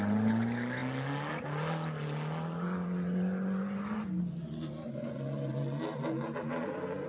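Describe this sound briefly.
Race car engines revving hard through a tight corner, with some tyre squeal.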